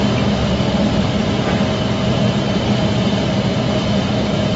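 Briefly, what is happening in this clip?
Microwave oven running with a steady hum.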